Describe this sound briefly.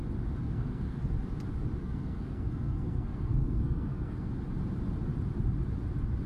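Steady low rumble of a car driving at motorway speed, heard from inside the cabin: tyre and road noise mixed with the engine.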